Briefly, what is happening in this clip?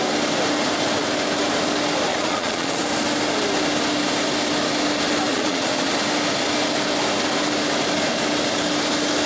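Steady din of woodworking machinery in an exhibition hall: a constant machine hum with one held tone, under a background babble of crowd voices.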